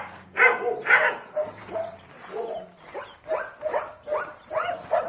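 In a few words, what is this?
dog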